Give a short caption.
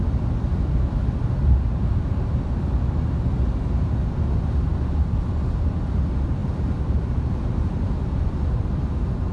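Steady road and engine noise inside a Ford Explorer's cabin at highway speed, a low rumble.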